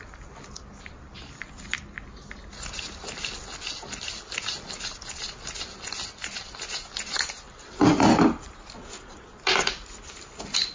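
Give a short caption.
Small rusty screw jack being taken apart by hand on a wooden workbench: faint scraping of metal parts.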